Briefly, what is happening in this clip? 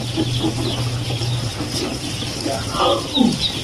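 A crowded brood of ducklings peeping nonstop, many thin high peeps overlapping, with small scuffles and knocks among them. A low hum sounds in the background and drops out and returns a few times.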